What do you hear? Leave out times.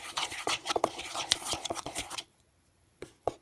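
Fingers kneading and squeezing a sticky, crumbly homemade slime mixture and scraping it around a bowl.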